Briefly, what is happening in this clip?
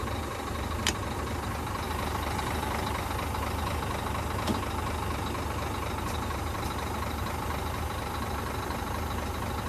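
Scania dump truck's six-cylinder diesel engine idling steadily, heard from inside the cab, with a few sharp clicks.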